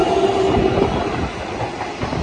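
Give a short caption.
JR Kyushu 817 series and 813 series electric multiple unit pulling out of the station, its electric traction motors whining and rising in pitch as it accelerates over a growing rumble of wheels on rail.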